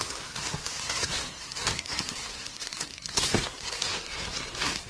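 Plastic wrapping and papers crinkling and rustling as they are handled and pulled apart, with a sharp knock past the middle.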